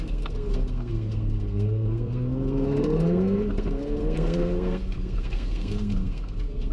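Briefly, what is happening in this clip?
The turbocharged 2.0-litre four-cylinder of a Stage 3+ MK7 Golf R, heard from inside the cabin under hard driving. Its note climbs and falls over and over as it accelerates, shifts and slows between turns, with a sharp pitch drop at each shift.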